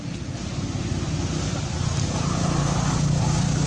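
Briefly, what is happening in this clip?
A motor vehicle passing by.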